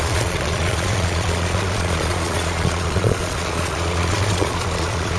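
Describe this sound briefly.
1961 Massey Ferguson 35's 2.5-litre three-cylinder Perkins diesel running steadily under load as it pulls a Ransomes plough through stubble. Wind buffets the microphone.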